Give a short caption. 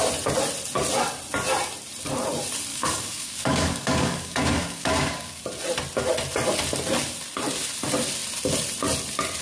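Wooden spatula stir-frying diced carrot and minced meat in a hot honeycomb-textured frying pan: scraping and pushing strokes over a steady sizzle.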